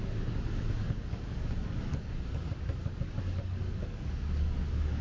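Street traffic: a nearby motor vehicle's engine running with a loud low hum that drops slightly in pitch near the end, over a steady wash of traffic noise.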